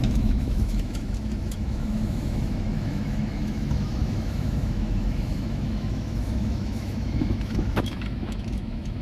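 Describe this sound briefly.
Car cabin noise while driving slowly: a steady low rumble of engine and tyres, with a few clicks.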